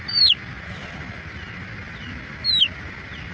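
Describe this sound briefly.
Chicken chick peeping: repeated short, high, falling peeps, some in pairs, over a steady high background hum.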